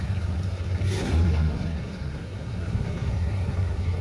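Ford E250 van's 4.6-litre V8 idling steadily just after start-up, with its freshly fitted serpentine belt and tensioner turning. The engine note swells briefly about a second in, then settles back to a steady idle.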